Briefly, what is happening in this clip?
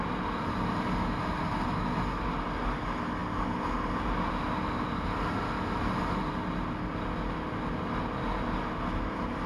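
Motorcycle riding at a steady road speed: wind rushing over the camera microphone, with the engine running steadily underneath.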